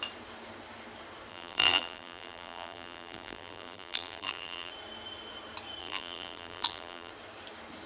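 Kitchen utensils clinking now and then, a spoon and small metal or glass containers knocking with short ringing tones. The loudest clink comes about one and a half seconds in, and a few lighter ones follow, over a steady low hiss.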